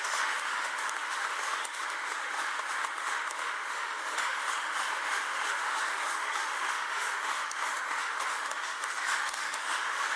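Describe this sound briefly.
Audience applauding steadily, a dense crackle of many hands clapping.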